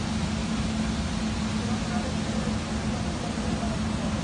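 Northwood TA125MT CNC router running: a steady machine noise with a strong low hum under a broad hiss.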